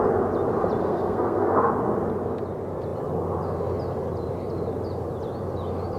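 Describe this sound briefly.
Airbus A400M Atlas in flight.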